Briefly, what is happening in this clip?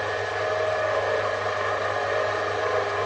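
Sherline benchtop lathe running steadily, its small motor humming and whining, while a brazed carbide-tipped cutter takes a fairly heavy turning cut in steel.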